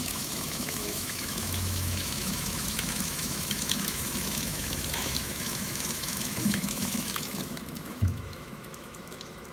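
Handheld salon shower head spraying water onto wet hair beside the ear while fingers rub the ear, a steady hiss of spray. The spray stops about eight seconds in, followed shortly by a brief knock.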